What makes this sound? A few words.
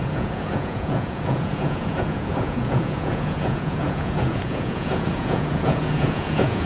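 steam locomotive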